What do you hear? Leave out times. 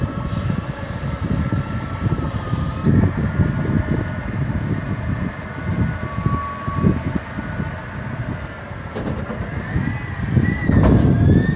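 DaDee Mantis front-loader garbage truck running.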